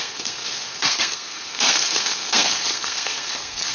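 Footsteps crunching and crackling through dry fallen bamboo leaves, a handful of irregular steps.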